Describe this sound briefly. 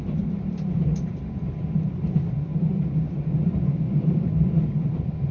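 Limited express electric train running on the line, heard from inside the carriage: a steady low rumble of wheels on rail.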